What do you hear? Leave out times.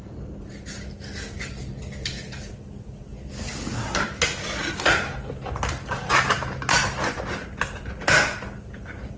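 Sections of plastic-roadbed model train track being handled and forced together: scattered clicks and knocks, with several sharper snaps, as the stiff track joints resist being pushed home.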